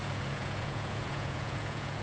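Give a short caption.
Fendt Ideal 10T combine's 790 hp engine and threshing machinery running steadily under load while harvesting wheat, a deep drone with a thin steady whine above it.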